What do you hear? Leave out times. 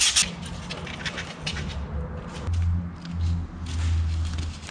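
Hand-sanding a foam block with a sanding pad.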